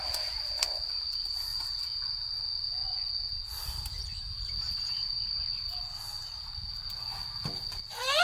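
Insects droning steadily on one high tone. Near the end, an Asian elephant gives a loud, high pitched squeaking call.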